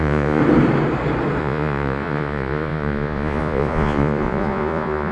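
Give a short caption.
Heavy lorries passing on a highway.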